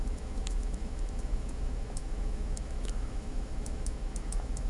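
Computer mouse clicking: a run of light, irregular clicks while stepping a video one frame at a time, over a steady low electrical hum and hiss.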